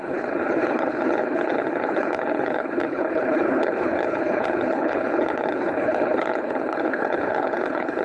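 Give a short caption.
Steady rolling and street noise picked up by a camera moving along a road, with scattered clicks and knocks.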